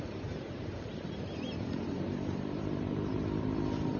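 An engine hum, a steady pitched drone that grows louder from about halfway in, over outdoor background noise.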